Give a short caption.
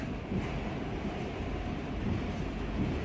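R46 subway car running along the track: a steady low rumble of wheels on rail, with some clickety-clack.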